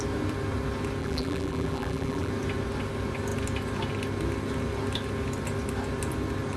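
Jebao RW8 wavemaker running in a reef aquarium, with the CP40 cross-flow pump switched off: a faint steady low hum, dotted with small scattered ticks and drips of water.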